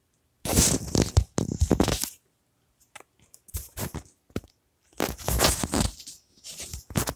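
Rustling and scraping handling noise on the recording device's microphone as it is moved about, in several loud bursts; the loudest comes about five and a half seconds in.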